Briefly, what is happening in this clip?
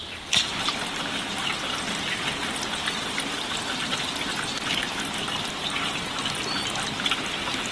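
A garden hoe striking the soil between potato rows.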